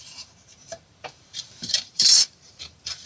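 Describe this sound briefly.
Scattered clicks, taps and rustles of hand work on a thin clear lexan (polycarbonate) sheet and a small plastic model-truck cab, with quiet gaps between. A few sharper knocks stand out.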